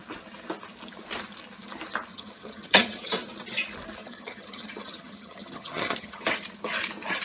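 Wooden spatula stirring a thick, wet spinach sauce in a non-stick pan: soft wet squelching and scraping, with irregular small clicks, the sharpest about two and a half seconds in. A faint steady hum runs underneath.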